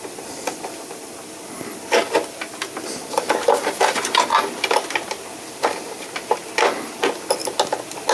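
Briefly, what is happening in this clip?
Irregular light clicks and clatter of small plastic wire connectors and a small screwdriver being handled among the wiring inside an open Hasbro Haslab proton pack's plastic housing.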